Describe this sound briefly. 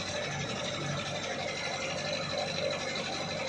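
Diesel engine of a 1993 Isuzu Bison light truck running steadily, heard from inside the cab while driving slowly under a three-tonne load, with road and cab noise.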